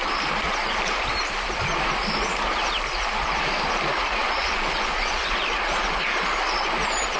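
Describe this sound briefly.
Steady outdoor bush ambience: an even hiss at a constant level, with faint scattered bird chirps through it.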